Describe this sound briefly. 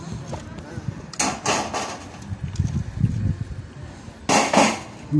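Metal tongs raking and scraping through a bed of small loose stones over roasted clams.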